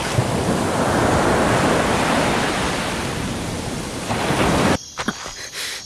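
Surf washing onto a rocky shore: a steady rushing wash that swells and slowly eases. About five seconds in it cuts off abruptly to a much quieter background with a few faint clicks.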